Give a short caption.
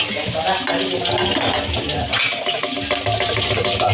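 Sliced aromatics and ground spices frying in hot oil in a wok: a steady sizzle full of rapid, irregular crackling pops.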